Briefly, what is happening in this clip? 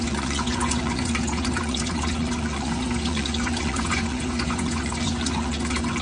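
Steady trickling, bubbling water over a low steady hum, as from the water filter of a small crocodile tank.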